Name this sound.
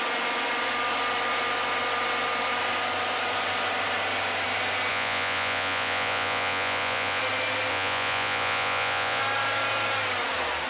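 car engine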